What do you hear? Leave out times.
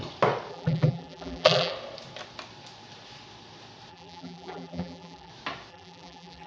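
Water poured from a large plastic bottle into a pot of rice.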